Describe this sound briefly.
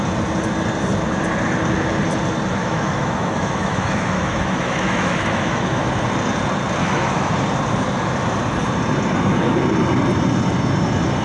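Jet engines of an Airbus A340-300 at low thrust as the airliner taxis.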